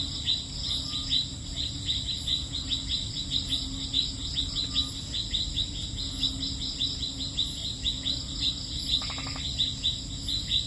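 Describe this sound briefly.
Night insect chorus of crickets trilling in a steady, fast pulsing drone.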